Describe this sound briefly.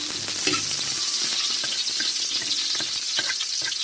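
Chopped onion and garlic sizzling in hot oil in a wok, sautéing, with a metal spatula scraping and clicking against the pan as it stirs.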